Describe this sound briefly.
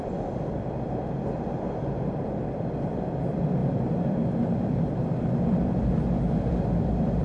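Hawker Siddeley 01200 series subway car running, a loud, steady rumble of motors and wheels on rail.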